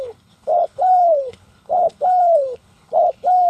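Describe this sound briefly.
Spotted dove cooing.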